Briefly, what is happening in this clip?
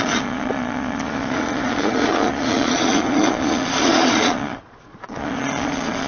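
A few faint clicks and one sharp click.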